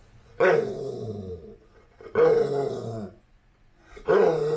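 A pit bull-type dog 'talking' at its owner in three drawn-out moaning calls, each about a second long and sliding down in pitch. It is pestering him for attention while he works at the computer.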